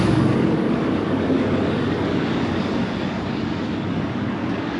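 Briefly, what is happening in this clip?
Highway traffic noise from passing vehicles.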